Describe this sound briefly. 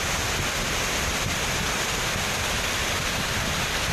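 Steady rushing roar of a large waterfall in flood, a heavy volume of water plunging into a gorge, as an even noise with no breaks.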